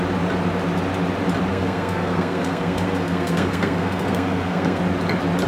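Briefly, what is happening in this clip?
A spoon clinking faintly against a small glass cup while colorant is stirred into heated soft-bait plastic.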